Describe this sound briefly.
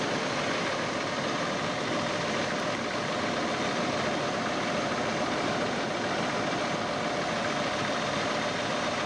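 Peterbilt 389 semi truck's diesel engine idling steadily, with a thin steady whine over the idle.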